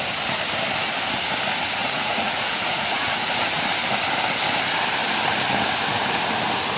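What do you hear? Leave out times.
Outdoor park ambience.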